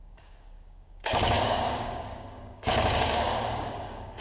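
Airsoft electric rifle firing three bursts on full auto, each a rapid clatter that starts suddenly and fades over about a second and a half. The first starts about a second in and the last just before the end.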